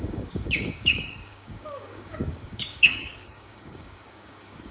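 Baby macaques giving short, high, squeaky calls: two quick pairs, then a single call near the end. Soft rustling and handling noise in the first second.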